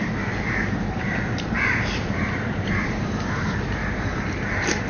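A crow cawing over and over, short rough calls several times a second, with a few sharp clicks in between.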